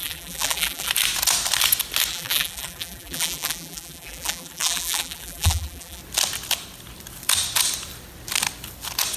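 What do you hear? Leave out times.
Plastic speed cubes, a 3x3 and a 4x4, being turned fast by hand: rapid runs of clicks and clacks from the layers snapping round, in uneven bursts with short pauses.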